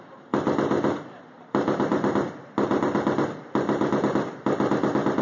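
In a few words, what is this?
machine gun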